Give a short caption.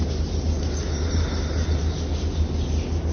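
Hands rubbing over the skin of a foot and calf in a massage: faint scratchy rubbing and a few light clicks over a steady low hum.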